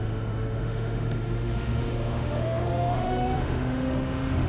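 Tow boat's engine running hard under load and slowly rising in pitch as it pulls a wakeboarder up out of the water onto the board. A drawn-out high call rises over it about two seconds in.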